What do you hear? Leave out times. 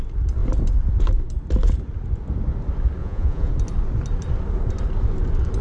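BMX bike being ridden, heard from a camera mounted on it: a steady rumble of wind and tyres rolling on pavement, with frequent sharp clicks and rattles of the chain and parts over bumps.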